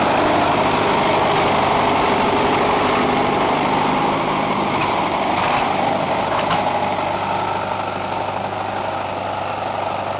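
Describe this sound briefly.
Allis-Chalmers tractor engine running steadily under load while pulling a two-bottom moldboard plow through sod.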